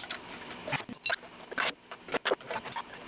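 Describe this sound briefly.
Irregular metallic clinks, rattles and knocks of hardware and hand tools as a plastic poly liner plate is fitted onto a semi truck's steel fifth wheel, over a faint steady hum.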